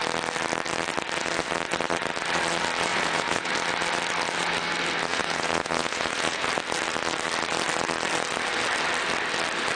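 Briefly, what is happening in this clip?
Peugeot 106 rally car's four-cylinder engine heard from inside the cabin, running at steady revs while held back through a slow zone, with a constant, irregular crackling and rattling over it.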